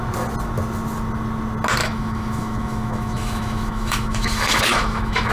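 A quiet room with a steady low hum, broken by a few soft taps and rustles: a clear plastic puck display cube set down on a wooden desk and a paper sheet handled. One tap comes about one and a half seconds in, the rest close together near the end.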